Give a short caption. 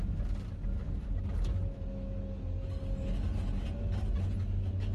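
Cat 390F L excavator's C18 diesel engine running under working load, heard from inside the cab as a deep steady rumble with a held mechanical whine, while the machine digs. Scattered sharp knocks of blasted limestone against the bucket run through it.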